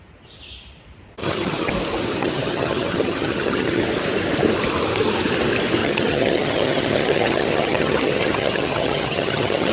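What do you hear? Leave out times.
Creek water rushing over rocks, a steady rush.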